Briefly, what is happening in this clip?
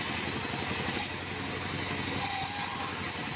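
Bandsaw mill running and cutting through an acacia log: a steady, dense rasping saw noise with a few brief dips.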